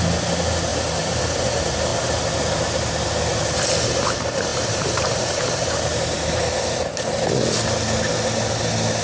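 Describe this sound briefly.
Lawn sprinkler spraying water with a steady hiss, with faint scattered ticks.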